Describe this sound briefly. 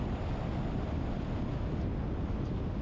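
Steady wind rush and road noise from a car driving along, with wind buffeting the microphone as a constant low rumble.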